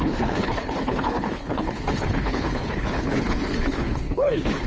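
E-mountain bike riding a rough trail: tyres on dirt and rocks, the bike rattling and knocking over the bumps, with wind on the microphone.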